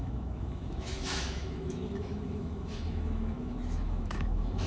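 Handling noise from a jacket being held and moved by hand: a steady low rumble, a brief rustle of fabric about a second in, and a single soft click near the end.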